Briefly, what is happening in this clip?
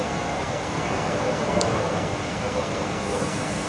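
Electric train running at speed, heard from inside the carriage.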